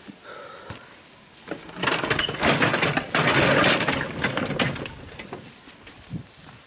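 Hand cart loaded with a heavy slab being pushed over rough, grassy ground, rattling and clattering for about three seconds before stopping.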